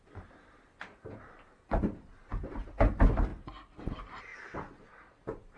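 Heavy footsteps on old wooden floorboards, thudding and creaking underfoot, with a cluster of the loudest thumps about two to three and a half seconds in.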